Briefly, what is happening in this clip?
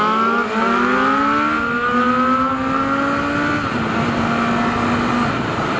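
Motorcycle engine accelerating hard.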